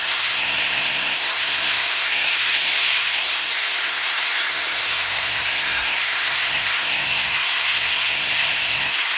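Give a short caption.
Handheld angle grinder running steadily, its small stone grinding the cutters of a 3/4-pitch chainsaw chain: a continuous high hiss of grinding over a faint steady motor whine.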